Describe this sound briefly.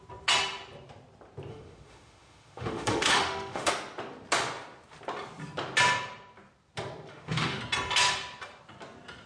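Sharp clanks and pops from a Rumley OilPull tractor's engine as its flywheel is heaved over by hand for a cold start. They come in irregular groups of two to four and echo in the shed, with the engine not yet running on its own.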